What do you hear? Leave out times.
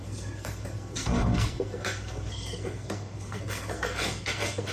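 Eight-week-old rough collie puppies playing by a cardboard box: faint puppy sounds among scuffling and light clicks on the floor.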